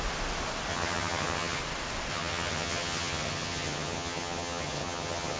Taitung County, Taiwan - Sound of the waves
At the beach, Sound of the waves, Fighter flight traveling through, Zoom H6 M/S + Rode NT4
15 January 2014